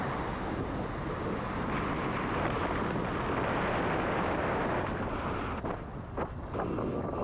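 Wind buffeting the helmet-mounted action camera's bare microphone as an electric enduro bike rides at speed. It eases about five and a half seconds in as the bike slows, with a few light knocks.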